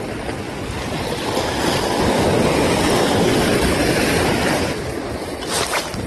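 Sea waves washing against a rocky shore, swelling through the middle and easing off, with one short click near the end.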